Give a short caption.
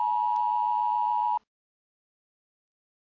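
Emergency Alert System attention signal.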